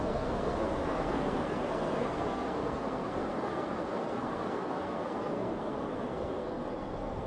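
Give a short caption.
Ocean surf breaking on a beach: a continuous wash of waves.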